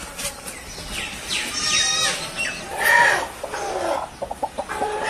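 Desi hen calling several times in short, wavering cries while being held and carried by hand.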